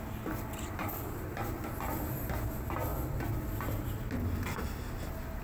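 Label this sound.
footsteps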